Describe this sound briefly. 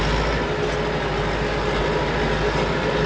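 IMT 577 DV tractor's diesel engine running steadily under heavy load as it pulls a three-shank subsoiler deep through the soil, heard from inside the cab.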